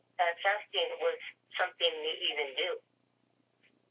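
A person talking over a telephone line for about two and a half seconds, the voice thin as through a phone, over a steady low hum.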